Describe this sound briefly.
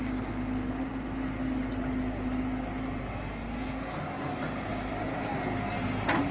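Diesel engine of a JCB tracked excavator running steadily as it digs.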